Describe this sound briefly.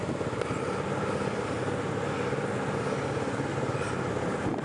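Three-wheeler and four-wheeler ATV engines running as the machines ride through shallow muddy water.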